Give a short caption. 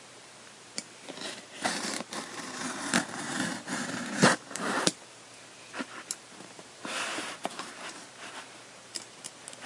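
Cardboard shipping box being opened: packing tape being cut and peeled, with cardboard scraping and rustling and sharp handling clicks, in irregular bursts with short pauses.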